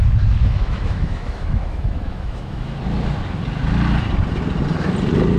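Small go-kart engine running as the kart drives across the field, heard under wind rumbling on the microphone.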